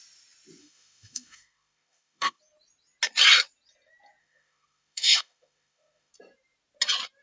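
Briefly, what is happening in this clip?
Jackfruit pieces sizzling in hot oil in a metal kadai while a metal spatula scrapes and clinks against the pan as they are stirred.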